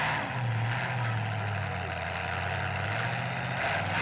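Monster truck engine running loudly, its low drone rising and falling in pitch as it is revved.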